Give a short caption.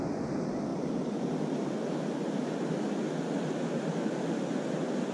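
Fast mountain river rapids rushing over rocks: a steady, loud wash of water noise.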